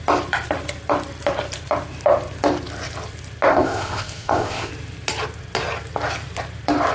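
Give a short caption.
Slotted spatula repeatedly scraping and tapping against a non-stick wok as two eggs are scrambled in a little hot oil, with a light sizzle of the frying egg.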